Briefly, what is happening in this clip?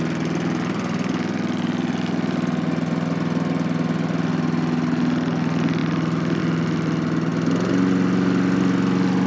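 Castle Garden rotary lawnmower's petrol engine running steadily just after being pull-started.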